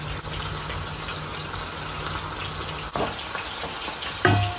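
Sliced onions sizzling in hot oil and ghee in a nonstick frying pan, a steady hiss. A wooden spoon starts stirring through them about three seconds in.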